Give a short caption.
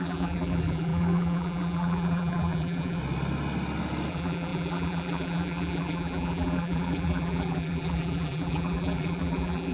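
Kubota M6040SU tractor's four-cylinder diesel engine running steadily under load as it drives a rear rotary tiller through flooded paddy mud. The engine note dips and recovers a few times.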